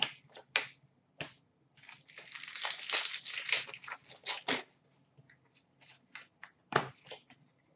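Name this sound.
card pack wrapper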